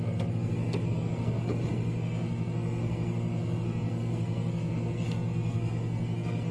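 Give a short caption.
Engine running steadily at one constant speed, a low drone made of several steady tones, with a few faint clicks scattered through it.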